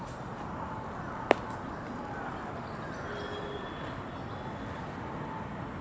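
Steady outdoor background noise with faint distant calls rising and falling, and one sharp click about one and a half seconds in.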